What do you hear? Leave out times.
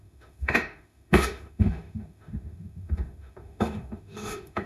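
Chef's knife chopping cucumber on a wooden chopping board.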